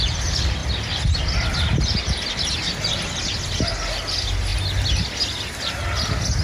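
Birds chirping rapidly and continuously around a flock of feeding pigeons, over a steady low rumble, with a few soft thumps.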